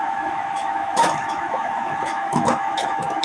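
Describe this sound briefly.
Small metallic clicks and ticks from an 1880s Albert Flieg cuckoo clock movement as its minute hand is turned by hand to find where the cuckoo lever trips.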